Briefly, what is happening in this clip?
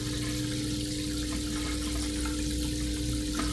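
Steady trickle of circulating aquarium water over a constant low hum.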